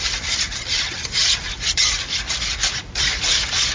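A wire whisk beating a thick sour cream and milk mixture in a bowl, making irregular scraping and rubbing strokes, with one sharp click about two seconds in.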